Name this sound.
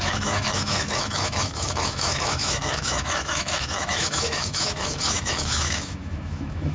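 knife sharpener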